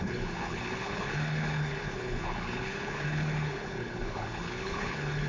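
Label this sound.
van engine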